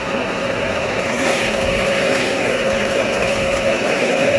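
An air compressor running steadily with a hum, under the hiss of water spraying from a shower head onto tent fabric.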